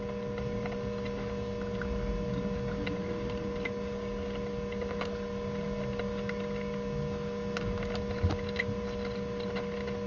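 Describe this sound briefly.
Scattered small sharp clicks and ticks of fine steel tweezers prising at the twisted metal retaining tabs of a photomultiplier tube's dynode stack.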